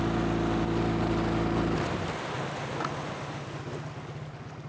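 Boat outboard motor running under way, with water rushing along the hull. About two seconds in, the throttle is pulled back and the motor drops to a quieter low idle as the boat slows. There is a single short knock about a second later.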